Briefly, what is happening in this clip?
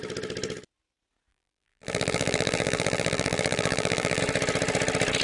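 Small engine-driven water pump running steadily while it pumps out a pond.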